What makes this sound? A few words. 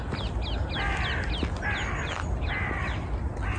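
crow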